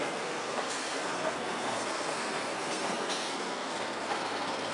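Carton packaging line and palletizer running: a steady clattering rattle of roller and chain conveyors, with a few scattered sharp clicks.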